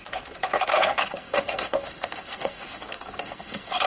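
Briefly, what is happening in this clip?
Plastic junction box and metal power-supply unit handled and pressed into place: irregular knocks, clicks and rattles of plastic and metal.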